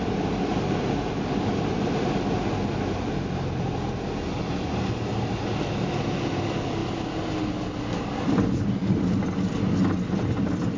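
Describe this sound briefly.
Single-engine light aircraft's piston engine and propeller running steadily, heard from inside the cockpit during the landing approach.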